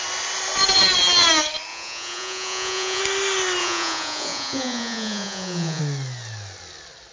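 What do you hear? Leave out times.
Dremel rotary tool with a cut-off disc spinning up and running at speed. Its pitch sags and the sound turns loud and rough as the disc cuts through a model railway rail. After a couple of short stops it is switched off and winds down with a falling whine.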